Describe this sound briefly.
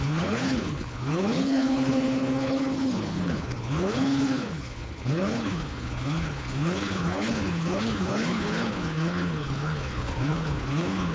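Polaris Khaos Slash 9R snowmobile's two-stroke engine revving up and down again and again under quick throttle blips.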